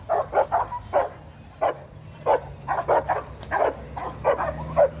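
A large black-and-tan dog on a rope barking over and over at someone in front of it, in a quick run of short barks, two to three a second.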